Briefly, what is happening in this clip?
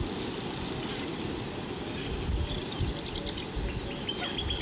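Outdoor ambience at a watering hole: a low rumble of wind on the microphone with a few soft buffets, a steady high-pitched hum, and small birds chirping now and then.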